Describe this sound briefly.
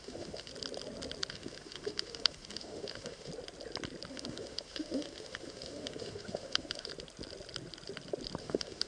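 Underwater ambience heard through the camera: muffled water movement and bubbling, with a constant scatter of sharp little clicks.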